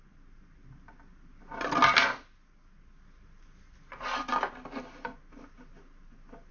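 A framed plastic lithophane handled on a wooden tabletop: a loud clatter about one and a half seconds in as it is lifted off its bulb, then a run of knocks and lighter taps as it is set back down over the bulb.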